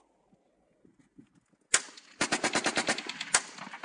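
Small-arms gunfire. A single shot comes about two seconds in, then a rapid burst of automatic fire lasting about a second, ending with one more sharp shot.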